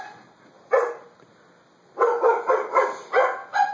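A Doberman barking: two single barks about a second apart, then a quick run of barks, about three a second.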